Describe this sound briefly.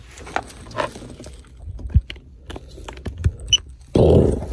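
Small clicks, knocks and rattles of a cable and connector being plugged into an OBD2 head-up display unit.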